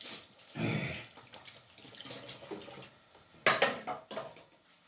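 Water from a tap running and splashing unevenly as hands are washed, with a sharp knock about three and a half seconds in.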